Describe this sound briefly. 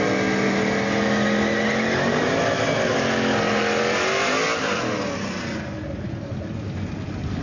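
1998 Trans Am's 6.0-litre LQ4 V8 doing a burnout.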